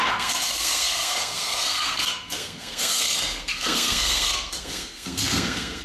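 A handful of separate scrapes and light knocks from hand masonry work on a concrete floor, each a second or so apart.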